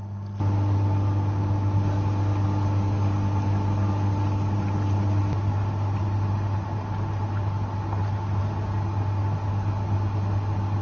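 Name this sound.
machine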